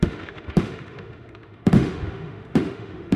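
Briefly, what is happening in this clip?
Aerial firework shells bursting in a rapid, irregular series of sharp bangs, more than a dozen, each trailing off in an echo.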